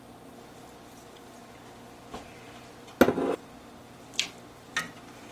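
A thick, wet enchilada filling of chicken, corn and chilies being stirred with a spatula in a cast iron skillet. It is mostly quiet, with a few brief sounds; the loudest comes about three seconds in.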